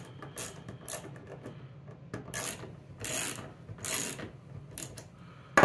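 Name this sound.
ratchet wrench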